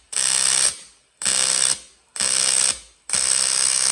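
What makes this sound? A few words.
TIG welder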